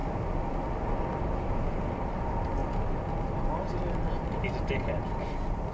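Steady road and engine noise of a car driving at speed, heard from inside the cabin.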